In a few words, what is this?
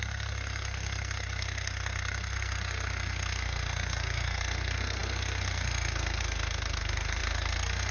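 tractor engine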